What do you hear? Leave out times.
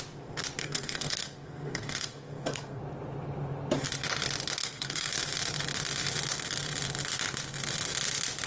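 Electric welding arc crackling and sizzling.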